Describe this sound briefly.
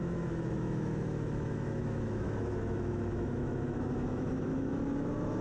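Racing engine running hard at a steady loudness, its pitch climbing and falling again and again as the vehicle accelerates and slows on a race track.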